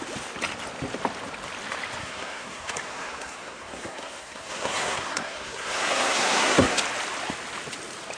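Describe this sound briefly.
Water sloshing and splashing around a small boat, with wind on the microphone and scattered sharp knocks.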